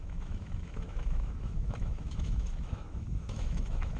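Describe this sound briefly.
Mountain bike descending a rough forest trail at speed, heard from a bike-mounted camera: wind rushing over the microphone with a heavy rumble, and a continuous rattle of frequent knocks and clatters as the bike runs over roots, rocks and boardwalk planks.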